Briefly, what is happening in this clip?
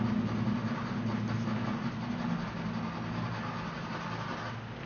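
Charcoal pencil rubbing and scratching on drawing paper in continuous shading strokes, over a low steady hum.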